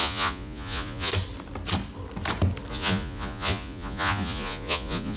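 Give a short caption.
White slime studded with small colourful beads, squeezed and kneaded by hand, giving quick irregular clicks and crackling pops as air pockets in it burst.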